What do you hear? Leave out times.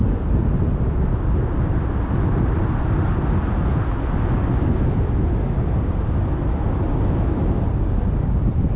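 Steady low rumble of a car driving at city speed, with road noise and wind noise on the microphone.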